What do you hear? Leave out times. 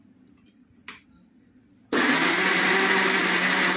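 A few light knocks of handling.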